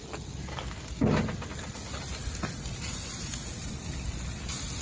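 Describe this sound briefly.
Beef souvlaki skewers sizzling on a gas grill with the burners lit, a steady hissing crackle.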